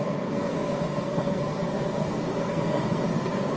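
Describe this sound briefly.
Steady rush of airflow inside a Duo Discus glider's cockpit on the descent to land.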